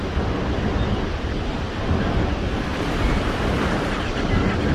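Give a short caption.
Ocean surf breaking steadily on a beach, a continuous wash of waves.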